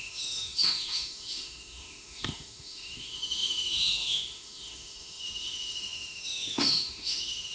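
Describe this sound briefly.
Birds chirping and calling throughout in short, quick rising and falling notes, with a few sharp knocks now and then.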